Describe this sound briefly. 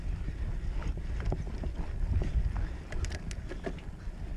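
Wind buffeting the microphone of a mountain bike's handlebar camera as the bike rides a dirt singletrack, a steady low rumble.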